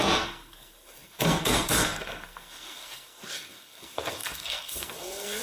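A ball of clay slapped down onto a pottery wheel bat with a loud thud, then patted down with three quick slaps. Near the end the electric pottery wheel's motor starts up with a rising whine as the wheel spins up.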